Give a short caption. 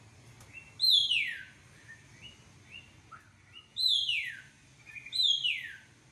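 Caged black drongo singing.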